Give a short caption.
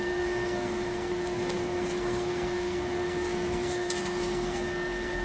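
Air-cooled electric hot knife (thermal cutter) running with a steady hum and hiss from its cooling fan as its heated blade trims EVA interlayer film off a laminated glass edge, with a few faint ticks.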